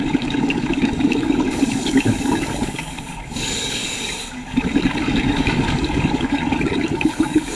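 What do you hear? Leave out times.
Scuba diver breathing through a regulator underwater.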